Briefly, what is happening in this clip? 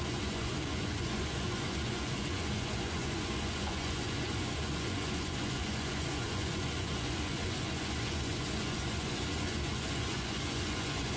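Meat sizzling and simmering in sauce in a frying pan, over a steady low rumble.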